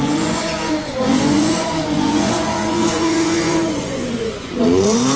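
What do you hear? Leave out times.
Dodge Challenger's engine revving hard, its pitch climbing and falling several times.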